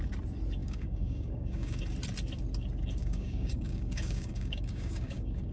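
Crunching bites and chewing of a Doritos-shell taco, with the paper wrapper rustling now and then, over a steady low hum inside a car.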